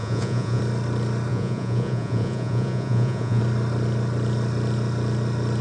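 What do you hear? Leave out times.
Small electric motor driving a pillow block bearing, running with a steady hum; a few faint ticks sound over it.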